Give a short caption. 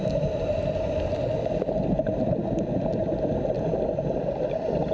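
Steady, muffled underwater noise: a dull, even rush with a constant hum through it, as a camera picks it up below the surface.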